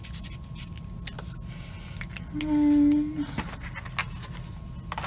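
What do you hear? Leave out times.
Marker tip scratching and stroking on small card stock as sky colour is laid down, faint and irregular.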